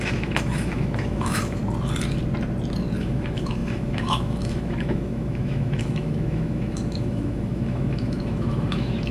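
A person chewing a mouthful of barbecue potato chip topped with a red sour gummy candy: soft, scattered crunches, the sharpest right as the bite is taken.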